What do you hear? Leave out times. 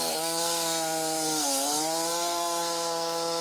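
Stihl MS 660 two-stroke chainsaw cutting wood at full throttle.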